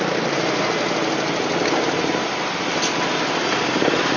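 Steady street traffic noise with an engine running somewhere near, and a few faint ticks.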